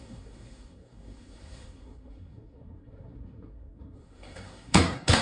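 Low rumbling noise of a room shaking in an earthquake, then a burst of loud clattering knocks about four and a half seconds in.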